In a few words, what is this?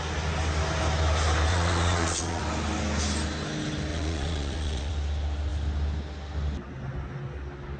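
train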